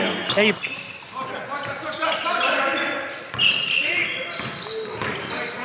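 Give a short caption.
Live basketball game sound in a large sports hall: a basketball bouncing on the court floor as it is dribbled, with voices from players and the crowd echoing in the hall.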